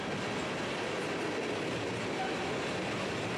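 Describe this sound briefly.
Norfolk Southern mixed freight train's cars rolling across a short steel railroad bridge: a steady rumble with clickety-clack of wheels over the rail joints.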